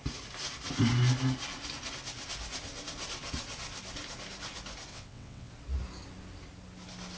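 Double-edge safety razor scraping through shaving lather and stubble in faint, repeated rasping strokes. A brief low hum about half a second in and a dull thump about five and a half seconds in.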